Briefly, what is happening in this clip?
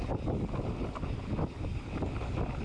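Mountain bike rolling fast down a dirt trail: steady wind buffeting on a handlebar-mounted microphone over tyre rumble, with many short knocks and rattles from bumps in the trail.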